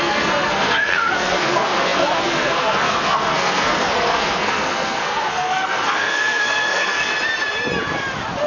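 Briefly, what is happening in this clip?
Steady rush of churning pool water, with a babble of distant voices and shouts over it.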